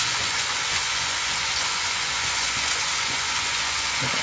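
Hamburger patties sizzling steadily as they fry in a frying pan.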